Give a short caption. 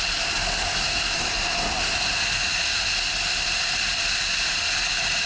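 Sportbike engine running at a steady cruising speed, with a steady rush of wind noise on the microphone.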